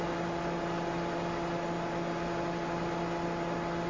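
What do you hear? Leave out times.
A steady engine hum with several held tones, like a vehicle idling.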